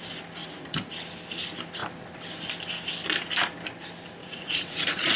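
Pages of a Bible being turned while looking up a passage: scattered soft paper rustles and a small tap, the loudest rustle near the end.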